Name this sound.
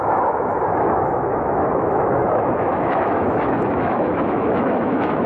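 jet aircraft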